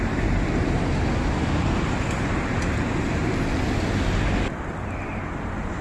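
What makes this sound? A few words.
traffic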